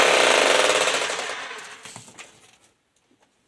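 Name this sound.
jackhammer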